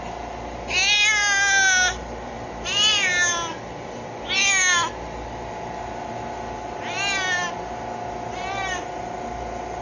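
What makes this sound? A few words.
cat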